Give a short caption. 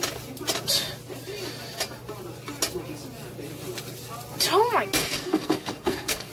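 Spatula clicking and scraping against a frying pan as a frying egg is worked loose, with sharp irregular clicks throughout and a steady low hum underneath.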